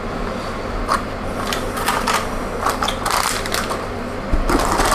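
A few short crinkles and rustles of a foil booster-pack wrapper and its clear plastic insert being handled, growing denser near the end.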